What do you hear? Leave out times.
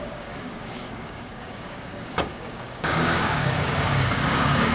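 A motor vehicle's engine running close by, over general street noise.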